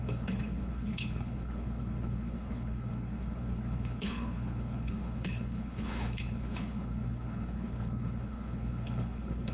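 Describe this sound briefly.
Spoon knocking and scraping against the stainless steel inner pot of an Instant Pot while scooping hog maw from the sauce: a handful of short, sharp clicks spread out over a steady low hum.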